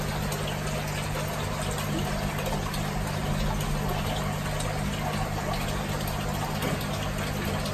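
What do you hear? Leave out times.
Aquarium water bubbling and trickling steadily from the tank's aeration and filter flow, with a low steady hum underneath.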